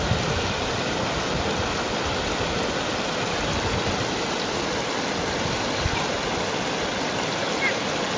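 River water rushing over shallow rocky rapids: a steady, even rushing.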